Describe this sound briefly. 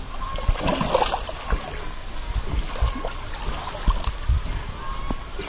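Pond water sloshing and splashing irregularly around a man wading chest-deep and groping underwater with his hands.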